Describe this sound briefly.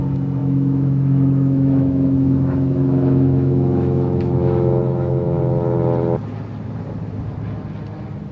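A motor vehicle's engine running close by.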